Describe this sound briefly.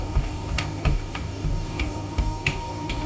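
Silicone spatula stirring chocolate pieces in a glass bowl.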